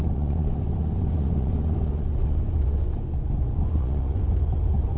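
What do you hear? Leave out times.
Harley-Davidson Street Glide's V-twin engine running on the move, heard from the handlebar with wind and road noise.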